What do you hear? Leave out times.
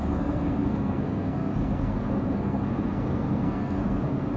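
Car engine and tyre noise heard from inside the cabin while driving, a steady drone.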